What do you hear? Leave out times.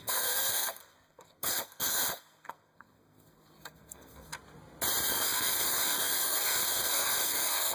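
Power ratchet spinning a socket on a bolt at the alternator, driving it in.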